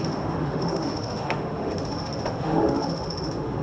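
Steady low drone of an airplane, with a high insect chirp over it: short pulsed trills repeating about once a second.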